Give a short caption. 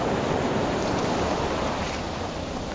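Ocean surf breaking on a sandy beach.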